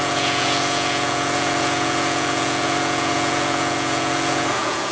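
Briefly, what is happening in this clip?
Quincy vertical air compressor with a twin-cylinder, belt-driven pump and electric motor, powered from a 240-volt supply. It starts at once, runs steadily and loudly.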